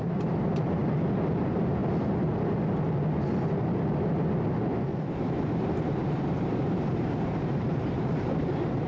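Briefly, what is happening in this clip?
Steady cabin noise inside a Boeing 787-8 airliner at cruise altitude: a loud, even rush of airflow and jet engines with a deep low hum, holding level throughout.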